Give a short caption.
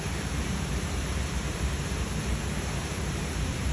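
Steady rushing background noise, even and unbroken.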